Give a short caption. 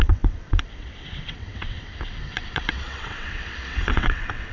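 Irregular knocks and rattles over a low rumble as a small-wheeled ride with the camera on it rolls over the bridge surface.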